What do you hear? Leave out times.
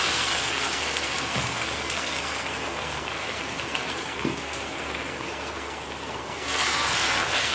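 Chicken and vegetable gravy sizzling in a nonstick wok as cornflour slurry is poured in to thicken it and stirred with a wooden spatula.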